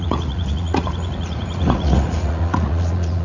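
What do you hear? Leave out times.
Tennis rally on a hard court.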